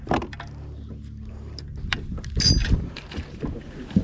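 Steady low hum of a boat motor, with several irregular knocks and clunks of gear being handled aboard the boat.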